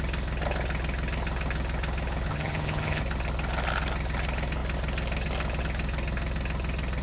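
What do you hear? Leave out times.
Tractor engine running steadily, a sound laid over a toy tractor being driven along.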